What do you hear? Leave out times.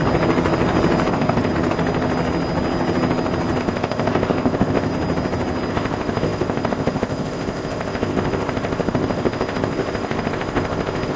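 Steady whirring of a rotor aircraft's spinning blades, an even, unchanging noise with a constant hum underneath.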